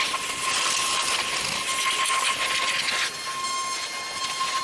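Pressure washer spraying water onto a car's hood and bodywork: a steady hiss of spray with a thin, steady whine under it. The spray gets a little quieter about three seconds in.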